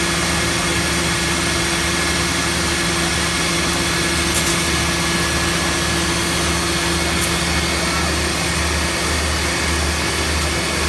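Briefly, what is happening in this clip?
Engine running steadily, a continuous drone with a low hum.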